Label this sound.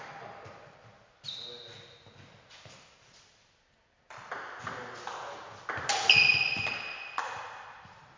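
table tennis ball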